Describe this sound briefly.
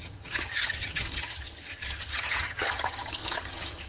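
Cardboard box and paper packaging being handled and unpacked: irregular rustling and crinkling with scattered light knocks and clicks.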